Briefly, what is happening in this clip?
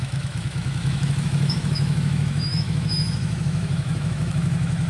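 Ducati SuperSport's twin-cylinder engine running steadily just after being started, loud and even throughout.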